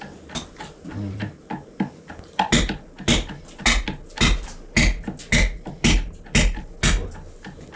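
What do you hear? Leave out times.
Wooden pestle pounding in a tall wooden mortar.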